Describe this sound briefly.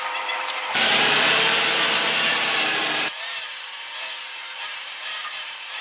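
MIG welder stitch-welding a sheet-steel cab corner patch panel in short crackling bursts, alternating with an angle grinder and flap disc grinding down the welds.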